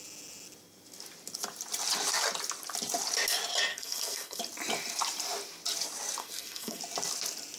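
Hands mixing raw, seasoned chicken wings in an enamel pot: irregular wet squelching and slapping of the meat, with sharp knocks against the pot, starting about one and a half seconds in and busiest around three and a half seconds in.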